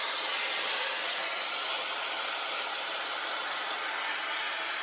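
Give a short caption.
Hand-held gas blowtorch running with a steady hiss, its flame playing over a wooden handle to char it.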